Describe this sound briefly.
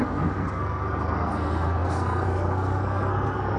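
Motorcycle engine running steadily as the bike rides along, with wind and road noise.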